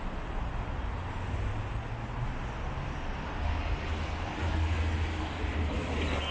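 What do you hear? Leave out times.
Steady city road traffic: a continuous low rumble of passing cars, with a few louder vehicles swelling past now and then.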